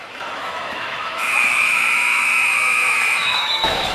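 Gymnasium scoreboard buzzer sounding one steady, high-pitched tone for about two seconds, starting over a second in, over crowd noise in the gym. It ends abruptly near the end, where louder crowd noise takes over.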